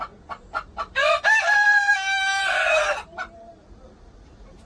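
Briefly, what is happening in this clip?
Korean native chickens.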